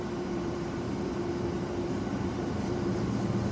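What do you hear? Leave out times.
Ryko SoftGloss Maxx car wash machinery running, heard from inside the car's cabin: a steady rumble with a humming tone that grows gradually louder as the car nears the spinning cloth brushes.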